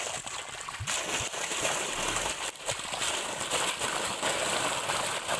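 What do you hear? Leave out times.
A strong flow of water gushing and splashing into shallow standing water.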